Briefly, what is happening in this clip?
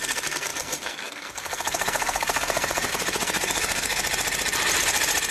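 Electric jackhammer with a chisel bit breaking up driveway asphalt.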